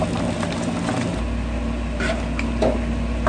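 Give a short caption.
Thick abalone rice porridge bubbling in a frying pan, its bubbles popping in many small irregular clicks as a wooden spoon stirs it.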